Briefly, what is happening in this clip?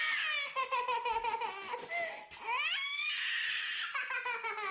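A small child's loud, high-pitched squeals and shrieks, in about four long cries that glide up and down in pitch, with short breaks between them.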